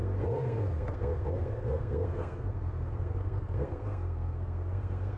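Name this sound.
motorcycle engine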